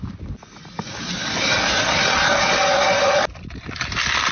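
A long scraping rustle that grows louder for a couple of seconds and cuts off abruptly, as an orange plastic tackle box is pulled out from beside a seat box on the ice; a shorter scrape follows near the end.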